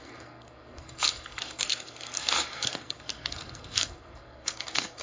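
Foil wrapper of a Pokémon card booster pack crinkling and tearing as it is pulled open by hand: an irregular string of sharp crackles, louder at several points.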